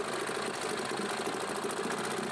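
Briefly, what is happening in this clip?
British Seagull single-cylinder two-stroke outboard running in a tank of water on its first start after 40 years unused.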